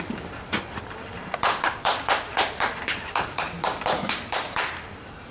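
Hands clapping: a few scattered claps, then an even run of about fifteen claps, roughly four a second, stopping about four and a half seconds in.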